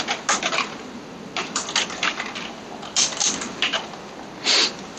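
Computer keyboard typing, quiet, in three short runs of keystrokes, with one louder knock near the end.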